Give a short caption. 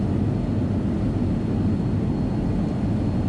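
Steady roar of a Boeing 757's jet engines and airflow heard inside the passenger cabin on descent, deep and even.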